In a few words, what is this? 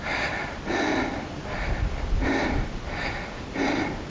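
breathing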